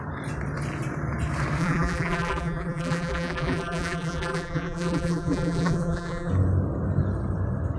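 Steady low rumble with a low hum, stronger through the middle and easing off near the end.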